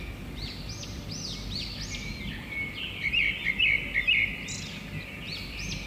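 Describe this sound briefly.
A small wire whisk clicking rapidly against a glass bowl as it beats a thin sauce, in two spells.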